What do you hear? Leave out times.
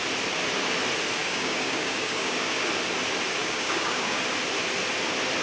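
Steady rush of air through a downdraft table's perforated grate. The table's 7.5 HP, 5,000 CFM direct-drive blower is running on a VFD at about half speed.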